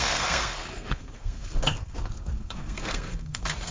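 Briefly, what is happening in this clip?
Cordless drill boring a pilot hole through a pine door-lining board.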